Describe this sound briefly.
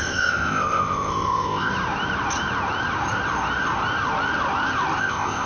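Emergency-vehicle siren over steady street traffic noise.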